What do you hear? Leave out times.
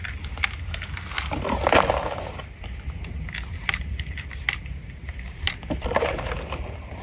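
Small handling clicks and rustles of a Remington Nylon 66 .22 rimfire rifle being reloaded: .22 LR cartridges fed into the tube magazine through the buttstock.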